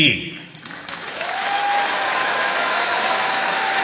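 Large indoor audience applauding, the clapping swelling up about a second in and then holding steady.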